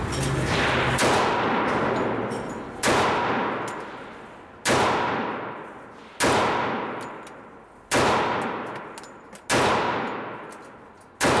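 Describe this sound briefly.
A .45 ACP 1911 pistol firing shot after shot, each sharp report ringing and echoing in an indoor range.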